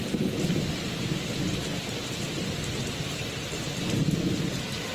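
Steady rain with low rolling thunder.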